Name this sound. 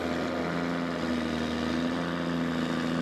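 tractor engine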